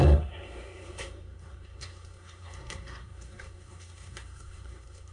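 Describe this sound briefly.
Gloved hands working thermostat wires and plastic twist-on wire connectors.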